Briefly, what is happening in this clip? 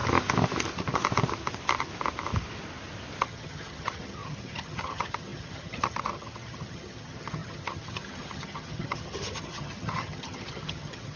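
Adult Norwegian Forest Cat and kitten play-wrestling on carpet.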